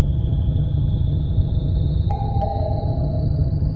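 Airport public-address chime: a two-note descending ding-dong about two seconds in, the signal that a boarding announcement is about to be made. It sounds over a steady low airport rumble with a faint high whine slowly rising in pitch.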